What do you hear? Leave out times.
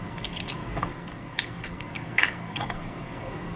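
Eggs being cracked one at a time into a stainless steel bowl: scattered sharp taps of shell and clinks of kitchenware.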